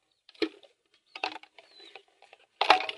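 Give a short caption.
Plastic cups being washed by hand in a metal basin of water: splashing and sloshing, with sharp knocks as cups and dishes hit the basin and each other.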